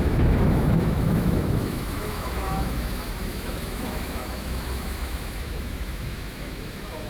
Zhongshan District, Taipei - Thunderstorm
In front of the entrance convenience stores, Sony PCM D50 + Soundman OKM II
台北市 (Taipei City), 中華民國, 6 July, 14:37